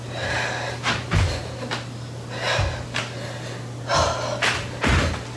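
A woman breathing hard and exhaling sharply mid-exercise, with several dull thuds on the exercise mat from dumbbells and feet as she works through man makers; the loudest thud comes near the end.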